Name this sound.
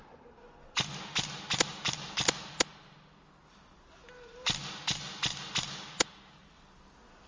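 airsoft rifle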